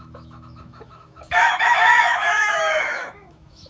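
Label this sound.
rooster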